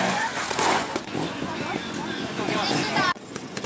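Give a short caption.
Trial motorcycle engines revved in short bursts as the bikes climb and hop over obstacles, each rev swelling up and falling away, several times over.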